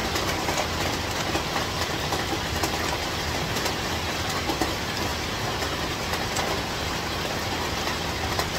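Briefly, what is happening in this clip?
Heavy rain falling steadily on the roof overhead: a constant hiss dotted with a dense patter of drops.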